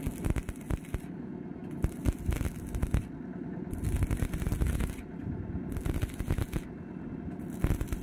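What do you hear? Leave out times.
Stick (manual metal arc) welding on a square steel tube: the arc crackles and sizzles.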